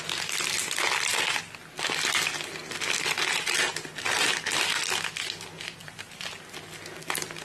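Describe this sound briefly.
Crunchy slime full of foam beads crackling and popping as fingers press into it.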